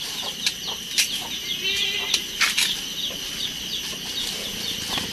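Birds chirping rapidly and steadily in the background, with a few sharp clicks from a knife cutting into water apples.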